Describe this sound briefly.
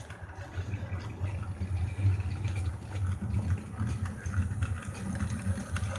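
Battery-powered toy train on plastic track: a steady small-motor hum with the rattle and clatter of wheels and wagons loaded with steel drink cans.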